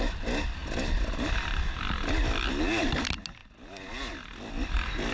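Dirt bike engine revving up and down under throttle, heard close up from the bike being ridden. About three seconds in there are a couple of sharp knocks, and the engine note drops away abruptly for about half a second before it comes back on.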